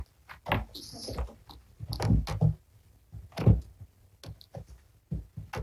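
Kittens scrambling and wrestling on a carpeted cat tree: an irregular patter of soft thumps from paws landing and scratching from claws gripping the carpet, a few thumps louder than the rest.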